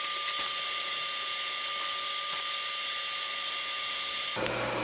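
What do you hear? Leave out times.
TIG welding arc on steel pipe and plate.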